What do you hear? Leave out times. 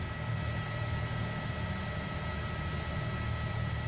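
Electric motor powered by a 220 V, 3.7 kW variable frequency drive, running with a steady electrical whine of several high, fixed tones over a low rumble.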